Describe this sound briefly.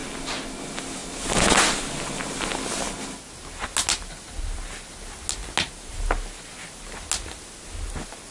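Human finger and toe joints cracking.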